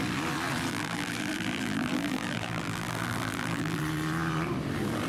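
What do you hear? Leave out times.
Several motocross bike engines revving up and down as the bikes race over the dirt track, the revs of different bikes overlapping and rising and falling with throttle and gear changes.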